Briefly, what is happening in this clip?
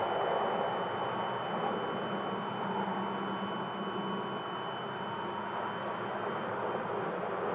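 On-board running sound of a Hokuetsu Express HK100 electric multiple unit with a Mitsubishi IGBT-VVVF inverter and MT68 traction motors.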